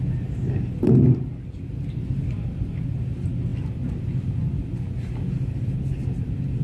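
Steady low room rumble, with one short thump about half a second in.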